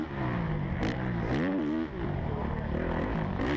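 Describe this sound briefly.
Honda CRF single-cylinder four-stroke motocross bike engine at racing speed, its revs climbing and dropping again and again as the throttle is opened and shut through the gears.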